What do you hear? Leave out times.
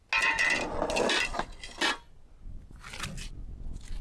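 Kitchenware handled on a stone table: a large aluminium stockpot set down and a glass jar's lid taken off. The handling gives a run of knocks, clinks and scrapes, some with a brief metallic ring.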